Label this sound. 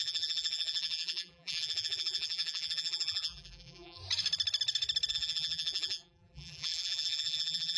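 woodpecker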